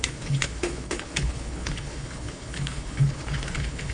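Computer keyboard being typed: a string of separate key clicks in two short runs with a pause between, over a low steady hum.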